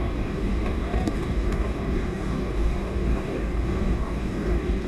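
Steady low rumble inside the passenger cabin of a Boeing 757-300 taxiing after landing, its engines at idle.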